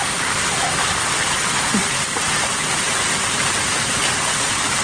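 Splash pad fountain jets spraying water upward and splashing back onto the pad: a steady hiss of falling water.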